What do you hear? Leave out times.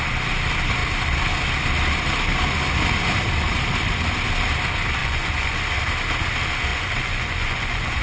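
Motorcycle riding along a road: wind rushing over the bike-mounted microphone, with the engine running underneath as a steady low rumble.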